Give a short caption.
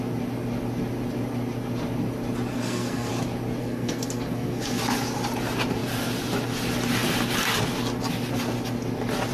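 A cardboard shipping box being handled and cut open with a utility knife: scraping and rustling of cardboard and packing tape in several bursts.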